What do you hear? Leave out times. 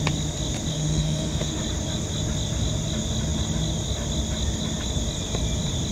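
Steady insect chorus, a high, even chirring drone in two pitches.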